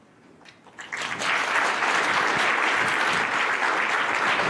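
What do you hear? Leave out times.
Audience applauding in a lecture room.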